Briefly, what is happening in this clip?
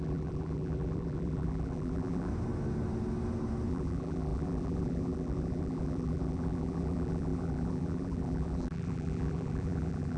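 Gyroplane's engine and pusher propeller droning steadily, heard from inside the enclosed cockpit during approach and landing.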